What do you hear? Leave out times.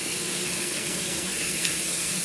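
Prawns frying in oil in a wok: a steady sizzle, with a metal spatula scraping and tapping against the wok every so often.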